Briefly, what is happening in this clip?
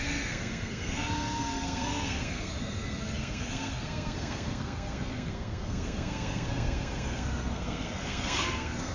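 Small FPV cinewhoop quadcopter (GEPRC CineLog 35) with ducted propellers, its motors whining.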